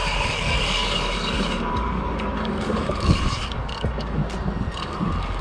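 Spinning fishing reel being cranked by hand: a steady gear whine while the handle turns. The whine stops about one and a half seconds in and comes back in shorter stretches with scattered clicks.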